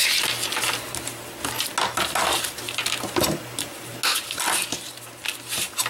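Plastic bone folder burnishing folded paper flaps covered with aluminium foil tape: several short scraping rubs with small taps and paper handling noises between them.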